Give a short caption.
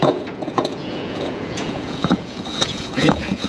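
A spin-on engine oil filter being fitted by hand.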